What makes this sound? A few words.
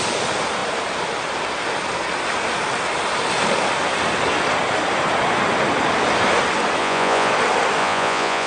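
ocean waves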